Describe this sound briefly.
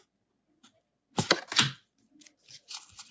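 Pokémon trading cards and a torn foil booster-pack wrapper being handled.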